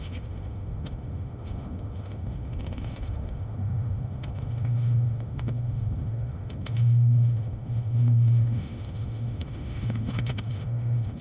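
Scattered light clicks and rustles of hands handling tomato plants and fruit, over a low, uneven hum that swells twice, about six and a half and eight and a half seconds in.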